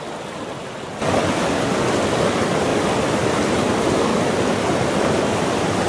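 A fast-flowing stream rushing over boulders: a steady rush of water that starts quieter and jumps to full loudness about a second in.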